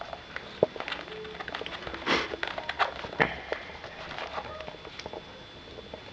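Handling noise from a black tablet folio case being turned over and handled on a tabletop: scattered small clicks and taps with a few brief rustling swishes.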